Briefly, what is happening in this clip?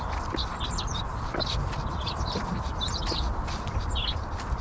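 Hands sifting through potting compost in a wheelbarrow, with a few light knocks.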